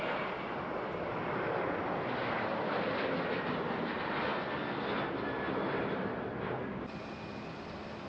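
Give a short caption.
Boeing 737 jet engines at takeoff power, a loud dense roar as the airliner lifts off.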